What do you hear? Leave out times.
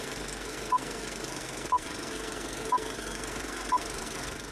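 A steady, rumbling, machine-like noise with a faint hum.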